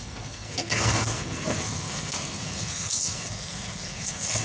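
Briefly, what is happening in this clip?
Water pooled on a pop-up canopy's fabric roof spilling off in uneven, hissing rushes as the sagging fabric is pushed up, with the fabric rustling.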